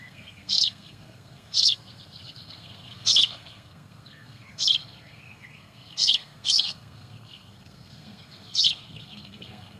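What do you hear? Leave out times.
Male house sparrow chirping.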